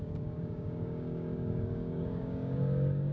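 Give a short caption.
BMW M3/M4 twin-turbo straight-six heard from inside the cabin, pulling hard through a gear with its pitch rising slowly and getting louder.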